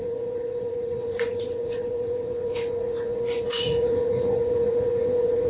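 A steady, pure mid-pitched tone that holds unchanged, with a few faint clicks and a short knock about three and a half seconds in.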